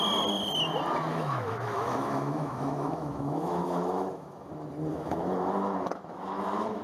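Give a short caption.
Rally cars racing on a sprint stage, their engines revving hard and rising and falling in pitch again and again as they accelerate and change gear. There are several short, high tyre squeals as the cars slide through corners.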